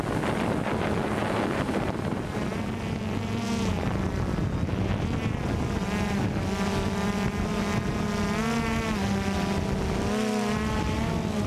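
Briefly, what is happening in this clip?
DJI Phantom quadcopter's motors and propellers buzzing in flight, heard from its onboard camera: a steady low hum with higher tones that keep wavering up and down as the motors adjust speed.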